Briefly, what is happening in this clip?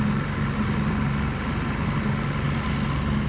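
Outboard motor of an aluminum river boat running steadily at speed.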